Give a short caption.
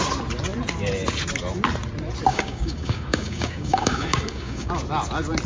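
Pickleball paddles hitting a plastic pickleball in doubles rallies. There are dozens of sharp pops, each with a brief ring, at irregular intervals.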